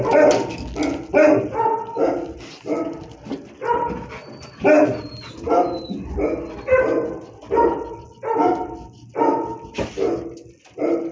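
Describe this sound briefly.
Dog barking repeatedly in short runs.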